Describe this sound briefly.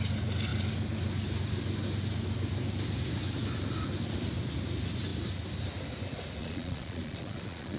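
Diesel freight locomotive air horn sounding for the crossing: the tail of a long blast, a short blast.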